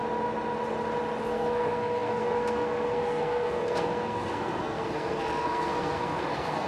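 Zbrojovka BK-5 external cylindrical grinder running with its grinding wheel spinning, giving a steady machine hum with a held whine.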